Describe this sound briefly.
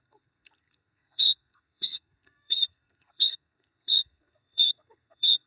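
Grey francolin calling.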